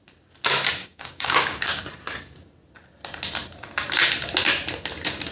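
Kinder Joy egg's foil wrapper crinkling and tearing as it is peeled off by hand, then the seal pulled from the plastic toy capsule: several short bursts of crackling with brief pauses between.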